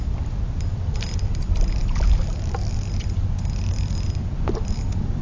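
A hooked bluegill splashing at the water's surface as it is reeled in, in several short splashes, over a low, steady rumble.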